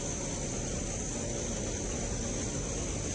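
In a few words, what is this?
insects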